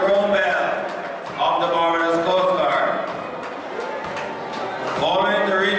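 A man speaking: the parade announcer's voice, naming a detachment's officers.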